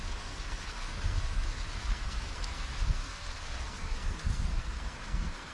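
Wind buffeting the microphone in uneven low gusts over a steady hiss, with a stronger gust a little past the middle.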